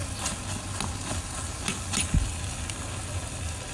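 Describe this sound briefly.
A thin metal spatula scrapes and taps against a miniature wok, with many sharp clicks, as food stir-fries over a steady sizzle.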